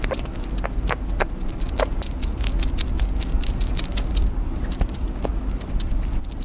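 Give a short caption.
Sugar glider gnawing and chewing a stick-shaped treat close to the microphone: quick, irregular crunchy clicks and crackles, over a steady low hum.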